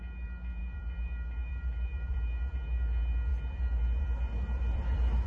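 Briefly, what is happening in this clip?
Freight cars rolling past close by, wheels clacking and squealing.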